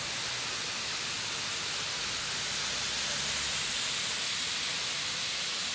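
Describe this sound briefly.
Heavy rain falling steadily, a constant loud hiss, with the low hum of cars passing on the wet street a few times.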